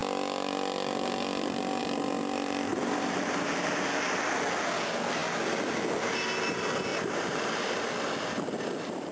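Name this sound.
vehicle engine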